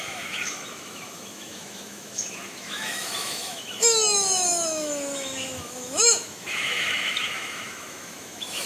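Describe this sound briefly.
Sharp snaps and slaps of a solo Hung Gar kung fu form.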